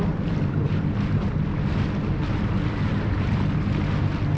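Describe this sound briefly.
Boat motor running steadily while underway, a low hum under the rush of water against the hull and wind buffeting the microphone.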